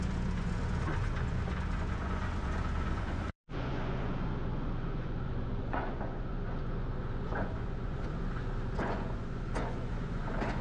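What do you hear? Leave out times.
Skid loader engine idling steadily, with scattered metal clanks and knocks as its pallet forks are handled.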